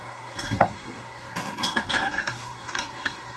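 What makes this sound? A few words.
kitchen utensils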